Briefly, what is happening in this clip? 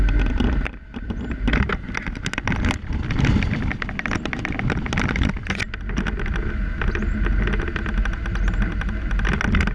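Inside a moving car on a wet road: steady engine and tyre rumble.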